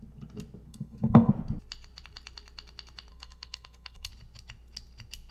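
Spark plug puzzle box being handled: a few scattered clicks, a louder thump about one and a half seconds in, then a fast, even run of light metallic clicks, about seven a second, for some four seconds as the spark plug is twisted in its wooden frame.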